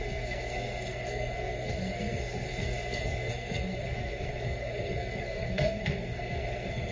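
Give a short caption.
Water running into a kitchen sink over a steady low hum.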